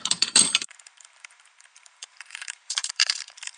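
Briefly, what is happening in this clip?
Metal clinking and rattling of a steel V-band clamp being fitted around a turbocharger's cast compressor and bearing housings.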